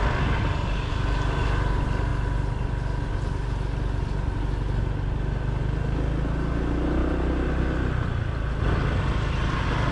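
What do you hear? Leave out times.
Steady low rumble of riding an electric kick scooter along a paved road: tyre noise mixed with wind on the microphone.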